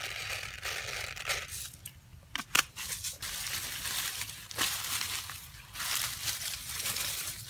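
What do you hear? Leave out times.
Close rustling and crinkling of hands handling dry leaves, soil and plastic.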